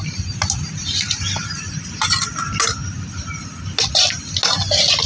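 Steel serving utensils clinking and scraping against steel bowls and a kadai as cooked lemon rice is scooped out and served. Several sharp clinks, the loudest just under three seconds in.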